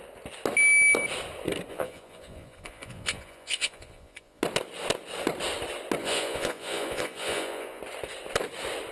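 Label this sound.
gunshots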